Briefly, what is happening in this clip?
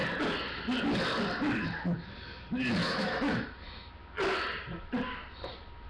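A person's voice making loud, unintelligible vocal noises in about four bursts, with no clear words, over a steady electrical hum.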